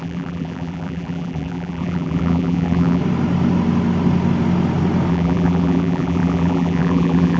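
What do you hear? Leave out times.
JCB 3DX backhoe loader's diesel engine working, its steady low note rising and easing as the load changes.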